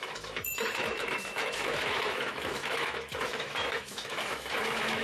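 Chopsticks rummaging through balls in plastic buckets: a dense run of small clicks and rattles.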